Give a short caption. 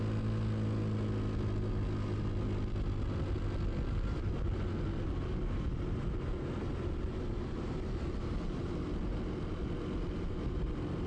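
Yamaha scooter engine idling steadily, now running right with its clogged air cleaner replaced.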